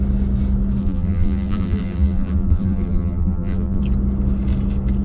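Steady low hum of a truck idling, heard from inside the cab, with a few faint clicks and rustles as a breakfast wrap is handled and bitten.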